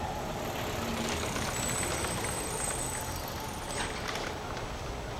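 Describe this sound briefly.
Outdoor urban traffic noise: a steady rumble of passing vehicles.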